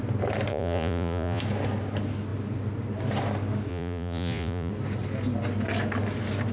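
Paper pages of a printed question booklet rustling as they are handled and turned, in several separate rustles, over a steady low hum.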